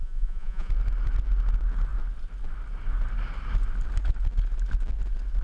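Wind buffeting a helmet-mounted camera's microphone on a fast downhill mountain-bike descent: a steady heavy rumble. Scattered clicks and rattles of the bike and its tyres running over the rough dirt trail sound through it.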